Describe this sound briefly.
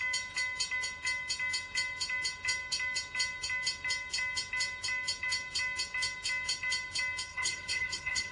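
Railroad grade-crossing bell ringing at a quick, even rate, unchanged throughout, over a steady low rumble.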